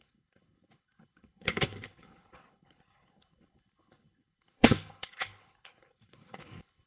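Sharp knocks and clicks from a hand-held electric drill being handled against a wooden board: one loud knock about one and a half seconds in, two more about four and a half seconds in, with lighter taps between; the drill motor is not running.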